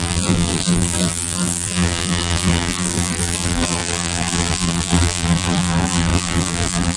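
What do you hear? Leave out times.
LMS Jubilee class steam locomotive 45596 Bahamas hissing loudly as steam billows over the platform.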